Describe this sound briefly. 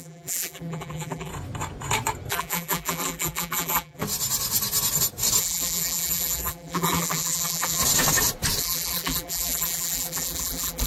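Metal-fabrication work on steel: scraping and brushing strokes on fresh welds.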